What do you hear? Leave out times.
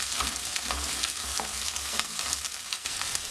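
Sliced shallots, green chillies and curry leaves sizzling steadily in hot oil in a nonstick wok, with a spatula stirring and scraping them in irregular strokes as they are sautéed.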